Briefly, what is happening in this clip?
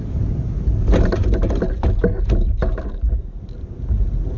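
Wind and water noise on a fishing kayak at sea: a steady low rumble of wind on the microphone.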